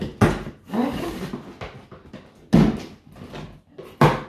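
Cardboard shipping box being cut open with a box cutter and its flaps pulled apart: a run of scrapes, rips and knocks, the loudest about two and a half seconds in and again near the end.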